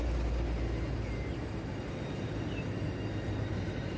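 Low diesel engine rumble of a TRA DR3000 diesel multiple unit moving away. It fades about a second in and leaves a quieter, steady low rumble.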